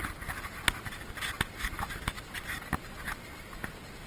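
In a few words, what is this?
footsteps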